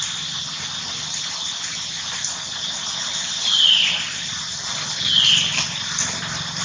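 A steady, high-pitched drone of insects, with two short calls falling in pitch from an animal, about four seconds in and again about a second and a half later.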